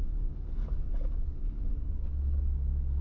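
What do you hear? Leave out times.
Off-road 4x4's engine running at low, steady speed with a deep rumble and a few faint knocks.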